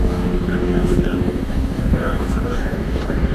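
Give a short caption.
Steady outdoor ambience: passers-by talking, over a low, continuous rumble of road traffic.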